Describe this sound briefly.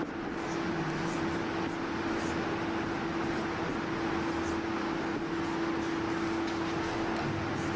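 A steady, loud hum with one constant tone over a broad rushing noise, mechanical in kind, throughout. Faint short squeaks of a marker pen writing on a whiteboard come through it now and then.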